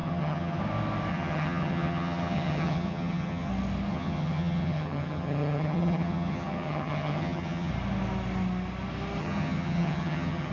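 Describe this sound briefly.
John Deere 9900 self-propelled forage harvester with its 956 hp engine running under load while chopping hay, a loud steady machine drone.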